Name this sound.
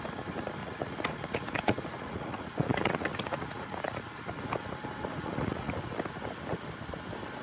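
motorcycle engine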